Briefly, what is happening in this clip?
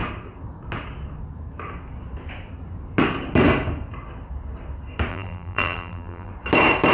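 Steel bolts, washers, nuts and an Allen key clinking and tapping against the metal bench top and the wishbone as ball joints are bolted onto a suspension wishbone. Many light clinks with a few louder knocks scattered through, and nothing steady underneath.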